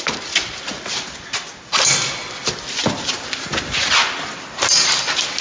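Airsoft rifle shots and hits on the course's metal targets: sharp cracks with a brief metallic ring, the two loudest about one and a half and four and a half seconds in. Footsteps and smaller clicks and knocks come between them.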